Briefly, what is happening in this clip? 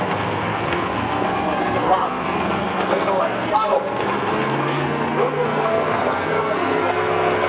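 Two Outlaw 10.5 drag race cars' V8 engines running and revving at the starting line.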